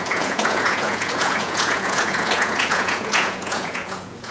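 Audience applauding a graduate whose name has just been called, many hands clapping together, the clapping fading away near the end.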